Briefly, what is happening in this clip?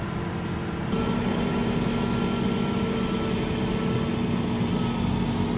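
Machinery running steadily, a low hum with a constant high whine.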